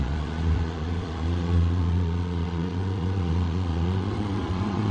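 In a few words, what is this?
outboard motor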